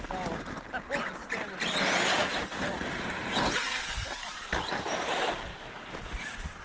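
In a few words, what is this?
RC car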